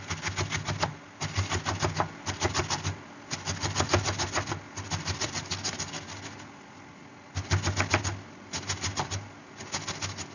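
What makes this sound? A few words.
box grater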